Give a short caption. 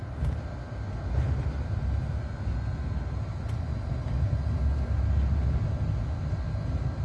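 Inside a Mercedes-Benz Citaro C2 G articulated city bus under way.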